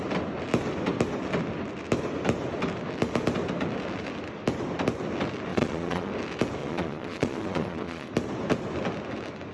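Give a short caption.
Fireworks going off in rapid succession.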